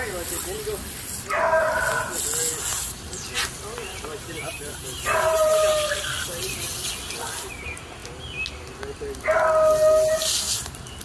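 A dog whining and crying: three drawn-out cries about one and a half, five and a half and nine and a half seconds in, with a wavering whine between them. Underneath, the steady hiss of a garden-hose spray nozzle.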